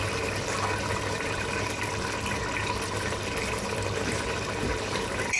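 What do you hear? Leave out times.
Chicken curry simmering in a stainless steel pot with yogurt just added: a faint, steady bubbling hiss.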